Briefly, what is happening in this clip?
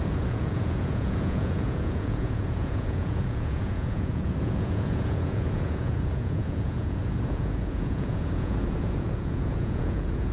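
KTM 1290 Super Duke R's V-twin engine through an Austin Racing aftermarket exhaust, running loud and fairly steady while riding, with wind rushing over the microphone.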